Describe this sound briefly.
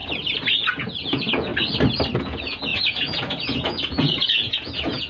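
A flock of young chickens peeping without pause, many short high calls overlapping one another, with a few lower clucks now and then.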